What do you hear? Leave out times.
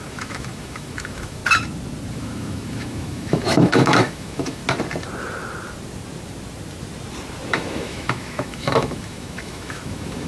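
Plastic CD jewel case and its outer sleeve being handled: scattered clicks and taps with faint sliding rustles.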